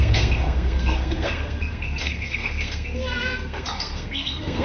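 Birds chirping: scattered short chirps and little rising and falling whistles, over a steady low hum.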